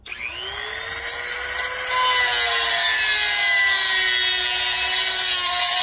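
Old Dremel rotary tool starting up about a third of a second in, its whine rising as it spins up, then its cut-off wheel grinding into a metal tab on a chrome fender from about two seconds in: a loud harsh hiss over the motor's whine, which sinks a little in pitch under the load of the cut.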